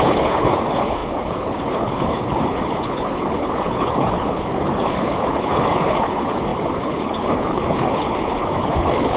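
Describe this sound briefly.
Choppy sea water washing and foaming against the base of a pier: a steady rushing wash that swells and eases a little.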